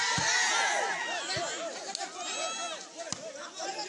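Spectators shouting and calling over one another during a volleyball rally, loudest in the first second. Three sharp thuds of the ball being struck cut through the voices.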